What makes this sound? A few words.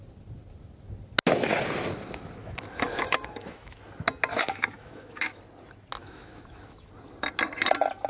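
rifle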